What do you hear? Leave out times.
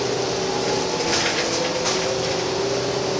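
Gillig Phantom transit bus's diesel engine and drivetrain running while the bus is driven, heard from the driver's seat.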